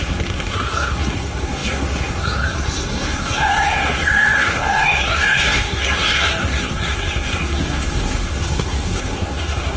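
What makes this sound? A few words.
birds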